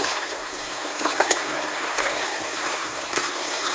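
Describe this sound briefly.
Water lapping and splashing close around a kayak as it is paddled, with many small drips and splashes.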